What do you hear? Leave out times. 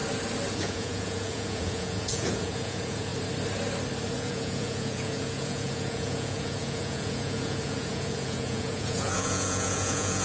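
CNC lathe running, a steady machine hum with several held tones.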